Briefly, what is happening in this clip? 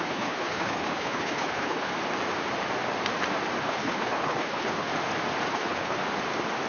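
Steady, even rushing hiss of rainforest outdoor noise, with a few faint clicks.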